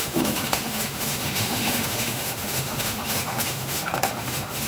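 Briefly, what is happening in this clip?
Malai (milk cream) mixed with cold water being beaten by hand in a stainless steel bowl, a rapid, continuous stirring with the utensil scraping and clinking against the metal. This is the churning stage that splits the cream into butter and water for making ghee.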